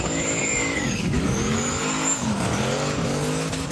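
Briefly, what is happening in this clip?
A car engine revving hard with its tyres squealing in a burnout.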